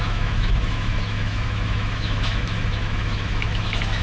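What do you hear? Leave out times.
Lexus LS400's V8 idling steadily, heard from inside the cabin, with a few small scattered clicks.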